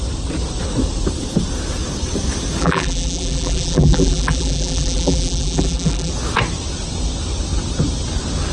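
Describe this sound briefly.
Steady outdoor insect chirring with a low background rumble.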